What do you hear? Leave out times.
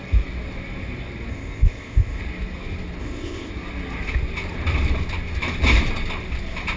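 Komatsu PC2000 hydraulic excavator heard from inside its cab: the diesel engine runs with a steady low drone while the machine digs blasted rock.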